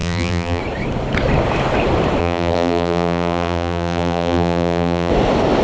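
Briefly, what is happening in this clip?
Small surf waves breaking and washing up over a sandy beach at the water's edge.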